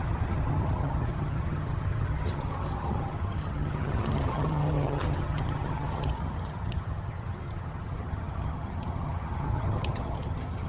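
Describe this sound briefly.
Roadside traffic noise heard from a moving bicycle: a steady low rumble of wind and road noise, with vehicles passing several times.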